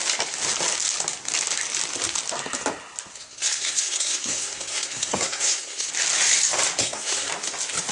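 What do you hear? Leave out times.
Packaging being handled and pulled apart: continuous crinkling and rustling.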